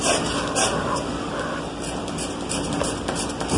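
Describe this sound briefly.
Pencil hatching on paper.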